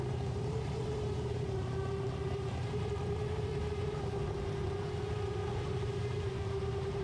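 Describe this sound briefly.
FPV quadcopter's electric motors and propellers whining steadily as the drone holds a low hover.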